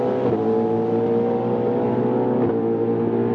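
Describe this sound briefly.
Cadillac V-Series.R prototype's naturally aspirated 5.5-litre V8 race engine running hard, pitch climbing and dropping again and again through gear changes as the cars pass.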